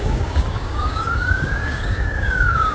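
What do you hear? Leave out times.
Emergency vehicle siren wailing.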